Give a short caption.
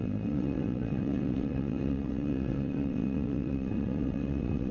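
Airbus A320 jet engines at takeoff thrust, heard from inside the passenger cabin during the takeoff roll and climb-out: loud, steady engine noise with a constant hum, unchanged through liftoff.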